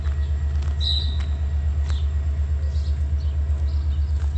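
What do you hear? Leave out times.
A train running with a steady low rumble and faint high ticking over it.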